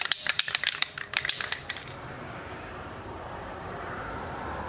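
Aerosol spray-paint can being shaken: its mixing ball rattles in quick sharp clicks for about two seconds, then gives way to a steadier noise.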